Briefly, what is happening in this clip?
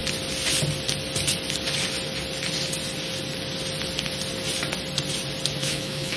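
A small square of paper being folded and creased by hand, with scattered light rustles and taps against a steady faint hum.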